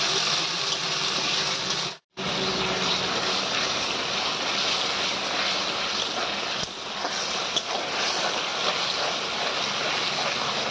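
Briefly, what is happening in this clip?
Ground spice paste frying in mustard oil in a steel kadai, a steady sizzle throughout as it is stirred with a spatula.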